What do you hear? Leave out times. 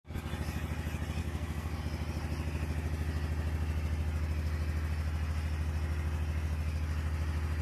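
Sandblasting a steel cement tanker: the steady hiss of the abrasive blast over the continuous drone of the air compressor's engine.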